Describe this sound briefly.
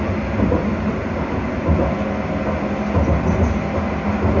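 AC traction motors of an electric rail vehicle running, heard from inside the passenger saloon under a steady low running rumble with occasional knocks.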